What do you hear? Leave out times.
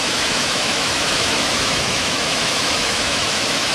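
Wide river waterfall in heavy flow pouring over a rock ledge into churning white water: a loud, steady, unbroken rush of falling water.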